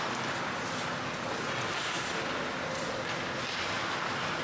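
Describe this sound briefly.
Ice hockey skates carving and scraping on the ice.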